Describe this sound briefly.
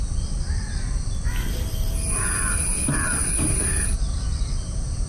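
Crows cawing in the background, short calls scattered throughout. Several sharp clicks and knocks are the loudest sounds, as the plastic lamp casing is handled and unscrewed.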